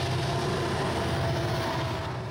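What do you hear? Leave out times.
Diesel locomotives of a freight train running past with a steady engine drone.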